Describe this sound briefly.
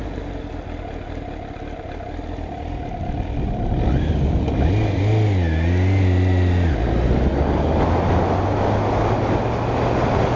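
Suzuki Bandit 600's inline-four engine running under way, heard from the rider's position.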